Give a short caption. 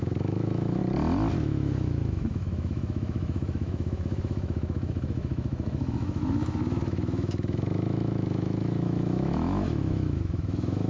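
ATV engine running on the move along a trail.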